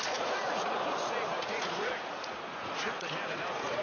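Ice hockey game sound: steady arena crowd noise with a few sharp clacks of sticks and puck on the ice.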